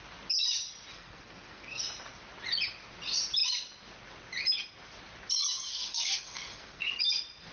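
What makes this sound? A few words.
parrot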